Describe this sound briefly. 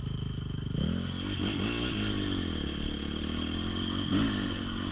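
Enduro dirt bike engine being ridden off-road, its pitch repeatedly rising and falling as the throttle is opened and closed.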